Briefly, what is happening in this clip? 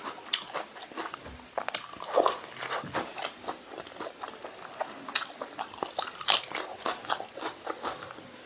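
Close-up eating sounds: a man chewing boiled pork stomach and intestine picked up by hand, with many small wet mouth clicks and smacks.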